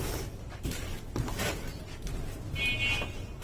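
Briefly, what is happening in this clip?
Gloved hand wiping and smoothing wet gypsum plaster over a round ceiling-rose mould: soft swishing.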